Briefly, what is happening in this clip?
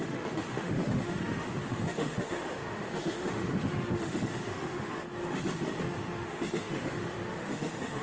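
Passenger train running at speed across a long rail bridge, heard from aboard through an open door or window: a steady rumble of wheels on rails with frequent, unevenly spaced clicks from the wheels over the rail joints.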